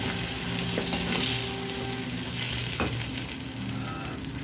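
Tomato sauce with ground pork and chopped hot dogs sizzling in a steel frying pan as a slotted metal spatula stirs it. The spatula scrapes and clicks sharply against the pan about a second in and again near three seconds.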